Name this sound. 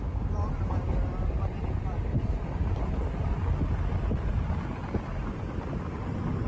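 car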